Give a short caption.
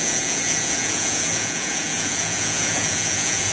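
Horizontal sawmill band saw running and cutting lengthwise through a large squared log: a steady, loud mechanical whine and hiss.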